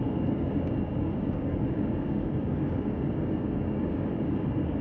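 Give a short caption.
Jet airliner in flight heard from inside the cabin beside the wing's turbofan engine: a steady, loud rumble and rush of engine and airflow.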